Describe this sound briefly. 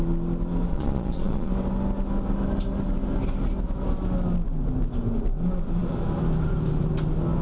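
Race car engine heard from inside the cabin while lapping a circuit, running steadily under load over constant road and tyre noise.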